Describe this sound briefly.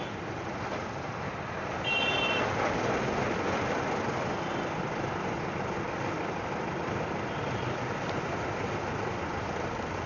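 Ride noise inside an Ashok Leyland Stag minibus moving slowly in traffic: the bus's diesel engine running and road noise.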